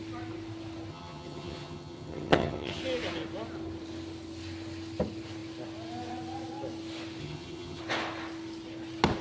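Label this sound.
mallet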